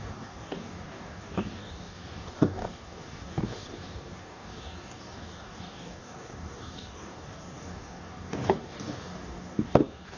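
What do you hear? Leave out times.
Scattered sharp knocks and clicks of wooden branch pieces and a saw blade handled on a wooden plank workbench while a homemade buck saw frame is fitted together, over repeated chirps in the background.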